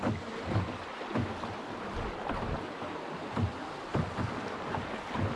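Water splashing and knocking against a small paddled boat on the river, in irregular strokes about twice a second.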